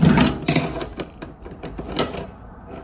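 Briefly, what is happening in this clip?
Metal hand tools clinking and knocking against each other as they are shifted around in a toolbox tray.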